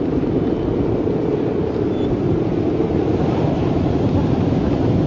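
The humming bow (guangan) of a large Balinese kite droning steadily in strong wind, mixed with wind noise on the microphone.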